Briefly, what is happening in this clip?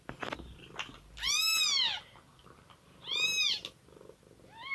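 Newborn Maine coon x sphynx kittens mewing.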